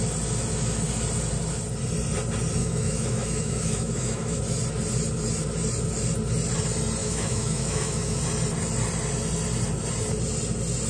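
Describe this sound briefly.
Airbrush spraying lacquer paint with a steady hiss, over a constant low motor hum.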